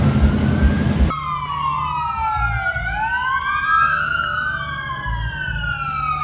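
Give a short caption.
Emergency-vehicle sirens wailing, several slow rising-and-falling wails overlapping one another.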